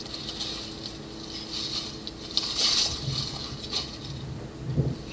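Soft, irregular rustling and scuffing in dry grass and dead leaves, over a faint steady hum.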